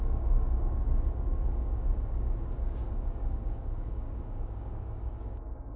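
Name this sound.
rumble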